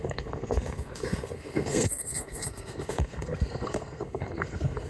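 Pot roast braising in its pot on the stovetop, the liquid bubbling with a steady patter of small pops. Three sharp knocks come about two, three and four seconds in.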